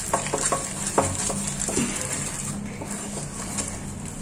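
Spatula stirring thick gooseberry paste in a pan: a few light taps and scrapes in the first two seconds, then only faint stirring.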